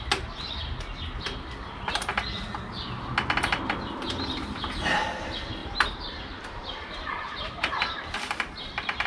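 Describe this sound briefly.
Small clicks, taps and short rattles of hands and a small screwdriver working at plastic fuel-injector connectors, prying back a locking tab to free one.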